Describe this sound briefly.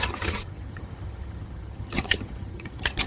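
Clear plastic zip-lock bags crinkling and rustling as they are handled.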